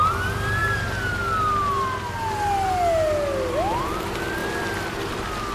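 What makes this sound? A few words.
siren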